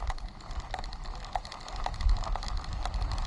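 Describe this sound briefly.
Zebco spincast fishing reel being cranked to reel in line.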